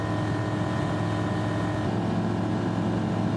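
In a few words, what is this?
aircraft engine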